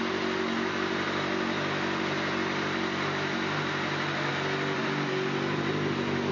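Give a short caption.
2008 Kawasaki ZX-6R's 599 cc inline-four engine idling steadily through its Yoshimura aftermarket exhaust.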